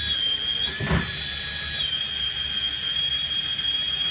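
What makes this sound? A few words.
hydraulic pump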